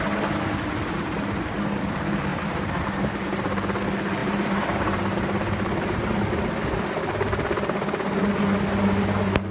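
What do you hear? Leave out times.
Sikorsky S-58ET cargo helicopter flying overhead with an air conditioning unit slung beneath it on a long line. Its rotor and engine run steadily, with a low hum that swells and fades.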